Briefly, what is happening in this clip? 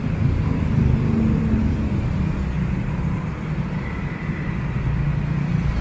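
Road traffic: a steady low rumble of cars and motorbikes passing on a city street, swelling a few times as vehicles go by.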